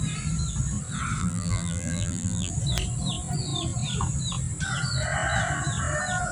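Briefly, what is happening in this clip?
White Ayam Ketawa (laughing chicken) rooster crowing its laughing crow.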